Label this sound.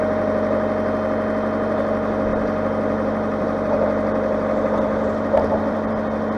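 tractor engine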